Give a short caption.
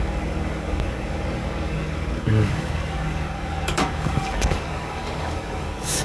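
A knife scraping and cutting through crumbly bread in a glass dish, with a few short scrapes and clicks, over a steady low room hum.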